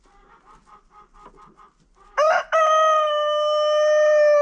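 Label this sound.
rooster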